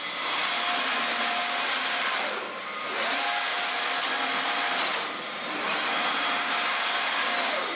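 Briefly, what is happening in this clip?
Matan Barak wide-format printer's print carriage shuttling back and forth along its rail: a steady whirring mechanical noise with a motor whine on each pass.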